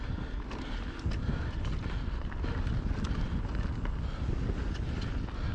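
Mountain bike, a Pivot Firebird 29, riding fast down a dirt singletrack. Wind rushes over the camera microphone and the tyres rumble on the dirt, with frequent sharp clicks and rattles from the bike over the bumps.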